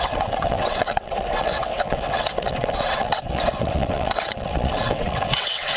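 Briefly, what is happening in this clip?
Bicycle rolling over a rough gravel and rock trail, heard through a camera mounted on the bike.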